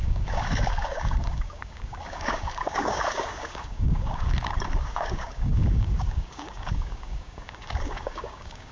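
A hooked bass thrashing and splashing at the water's surface, in irregular bursts that are loudest in the first half.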